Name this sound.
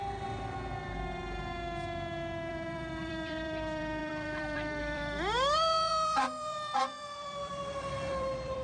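fire truck siren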